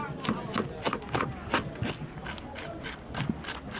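Busy market background: distant voices with a run of irregular sharp clacks and knocks, several a second, loudest about half a second in.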